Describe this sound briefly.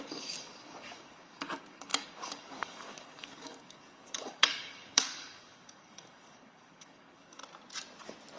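A T-handle hex key turning out a screw from a scooter's deck plate: scattered metallic clicks and clinks of the tool against the screw and deck.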